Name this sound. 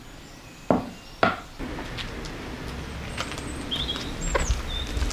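outdoor ambience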